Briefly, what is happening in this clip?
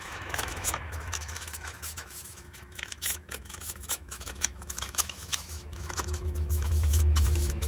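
Paper being folded and creased by hand: crackling, rustling and scraping as fingers press the pleats flat against a table. Several slow low rumbles come and go.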